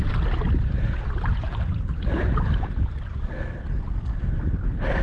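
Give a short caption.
Wind rumbling on the microphone over water sloshing as someone wades through shallow water.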